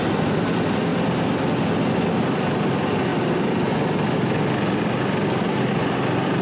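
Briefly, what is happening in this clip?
Several small garden tractor engines running as the tractors drive past one after another, a steady engine drone. The pitch mix shifts as different machines pass.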